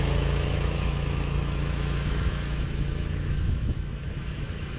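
Zero-turn riding mower engine running steadily as the mower drives off across the grass, getting a little fainter as it pulls away.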